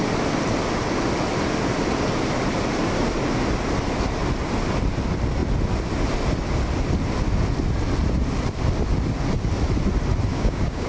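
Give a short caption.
Heavy rain pouring steadily onto a flooded concrete yard, a continuous rushing hiss.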